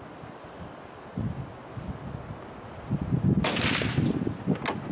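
Insects chirping in a steady, evenly pulsing high rhythm. About three and a half seconds in comes a loud, brief rushing noise, then a couple of sharp clicks near the end.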